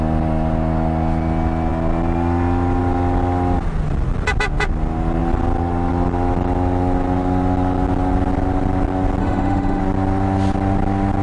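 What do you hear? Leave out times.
Yamaha TMAX maxi-scooter's parallel-twin engine running on the move, its pitch climbing slowly under throttle and falling away each time the throttle is eased, several times over, with wind rumble underneath.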